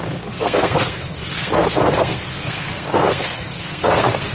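Wind buffeting the microphone of a mast-mounted camera over the rush of water along a sailing dinghy under way. The noise swells in surges about once a second.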